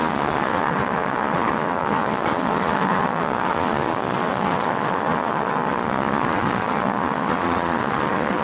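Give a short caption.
Steady, dense city road traffic: a continuous wash of tyre and engine noise.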